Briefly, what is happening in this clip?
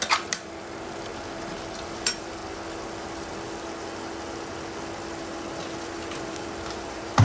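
Pickled rau móp stems and garlic sizzling in a pan while a metal spatula stirs them.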